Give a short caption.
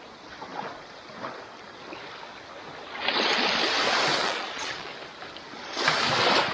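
Small waves washing onto a sandy beach.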